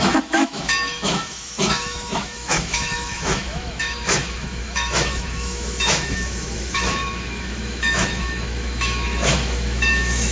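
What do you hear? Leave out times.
Texas State Railroad steam train No. 30 running.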